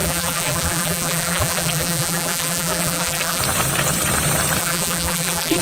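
Seafood and vegetable hot pot boiling in an earthenware donabe: faint, steady bubbling with tiny pops, and a light knock near the end.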